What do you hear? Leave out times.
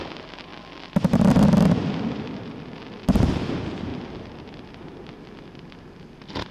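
Fireworks display.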